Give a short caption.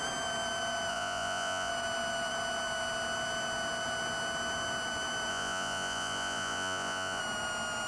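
Steady whine of a 7-inch FPV quadcopter's brushless motors and propellers (Racerstar AirB 2514 1498KV motors, HQProp 7040 props) in cruising flight.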